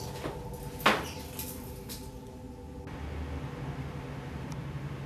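A backpack being handled and set down: a few soft clacks and one sharp knock about half a second in, over a steady low room hum.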